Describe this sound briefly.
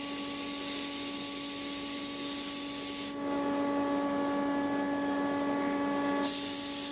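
Sandblast cabinet at work: a steady motor hum runs under the blast gun's hiss as it sprays abrasive at a small metal part.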